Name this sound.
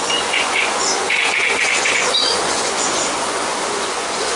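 outdoor ambience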